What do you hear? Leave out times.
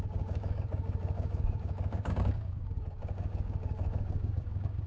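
Small boat's outboard motor running steadily at low speed.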